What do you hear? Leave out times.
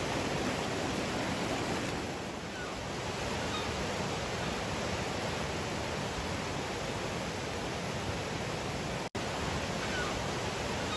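Fast mountain river rushing over rocks in whitewater rapids: a steady, full rushing of water.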